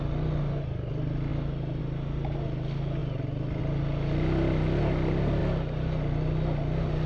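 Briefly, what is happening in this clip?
ATV engine running steadily while the quad is ridden along a trail.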